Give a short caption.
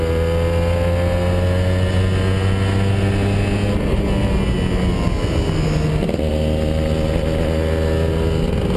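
Kawasaki 150 RR's single-cylinder two-stroke engine under way, revving up and dropping back in pitch several times as the throttle opens and closes through the bends.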